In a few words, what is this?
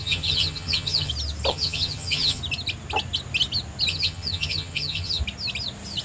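chicks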